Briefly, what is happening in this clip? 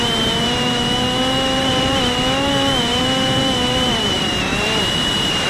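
Parrot Disco fixed-wing drone's electric motor and rear pusher propeller running steadily at part throttle, a low drone with a high whine above it. The pitch wavers slightly as the aircraft flies.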